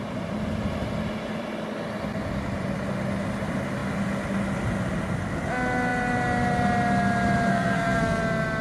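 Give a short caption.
Fire engine running as it rolls slowly closer.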